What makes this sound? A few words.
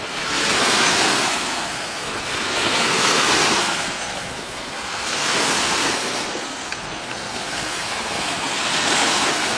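waves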